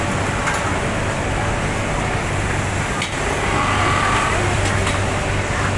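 Steady hum of a garment factory sewing floor: industrial sewing machines and fans running, with a few sharp clicks and a brief higher-pitched whirr a little before four seconds in.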